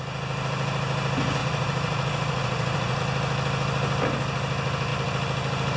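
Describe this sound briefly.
A motor running with a steady hum.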